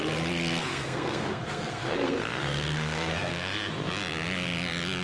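Motocross bike engines revving hard on the track, their pitch repeatedly rising and falling as the throttle is worked on and off.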